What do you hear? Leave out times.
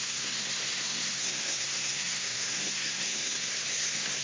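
Duck breasts frying fat side down in a hot pan.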